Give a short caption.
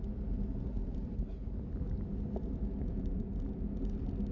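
Wind rumbling on the microphone of a bike-mounted camera, over steady tyre and road noise from a bunch of racing bicycles at speed, with a few brief dips in level.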